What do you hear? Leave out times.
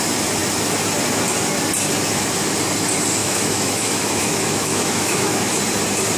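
Shaftless slitter-rewinder running with a large kraft paper reel turning on its drum: a loud, steady mechanical noise.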